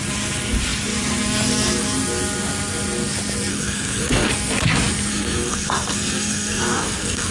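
Electric toothbrush buzzing steadily while brushing a golden retriever's teeth, with two sharp clicks about halfway through.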